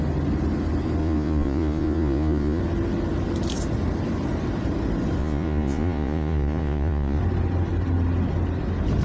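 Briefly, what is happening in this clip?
Steady low drone of a car's engine and tyre noise heard from inside the moving car.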